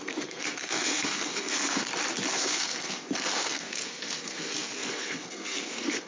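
Clear plastic sleeve crinkling and rustling as a rolled diamond-painting canvas is slid out of it, with a run of small crackles that is loudest near the middle.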